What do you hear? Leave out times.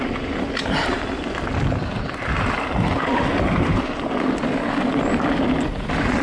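Yeti 160e electric mountain bike ridden down a gravel trail: steady rolling tyre noise over the gravel with scattered clicks and rattles from the bike.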